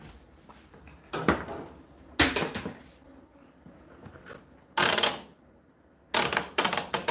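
A few separate knocks and a short clatter, then near the end a quick run of clicks as the tumble dryer's programme timer dial is turned.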